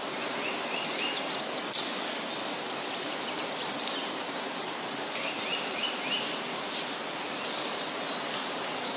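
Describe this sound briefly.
Shallow woodland stream running steadily over rocks, with several songbirds chirping and trilling.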